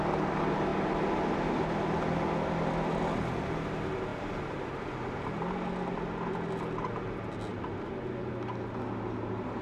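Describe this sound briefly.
Subaru Impreza WRX's turbocharged flat-four engine and Invidia cat-back exhaust heard from inside the cabin at track pace.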